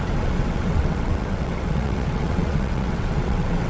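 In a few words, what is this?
van engine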